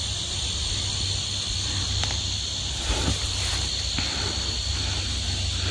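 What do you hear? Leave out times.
Steady, high-pitched chorus of insects chirring in the woods, with a few faint clicks scattered through it.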